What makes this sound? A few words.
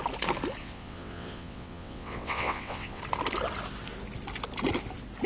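water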